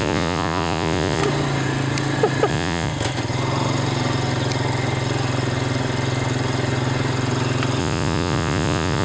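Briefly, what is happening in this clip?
ATV engine running as the four-wheeler drives over a leaf-covered forest floor.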